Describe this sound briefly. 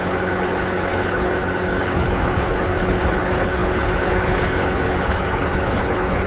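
Kymco scooter engine running at a steady cruise while riding, with wind and road noise.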